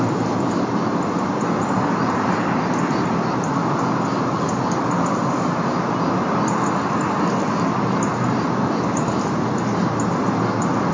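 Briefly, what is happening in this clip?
Outdoor ambience picked up by the nest-cam microphone: a steady low rush of background noise with rapid, faint high chirping ticks throughout.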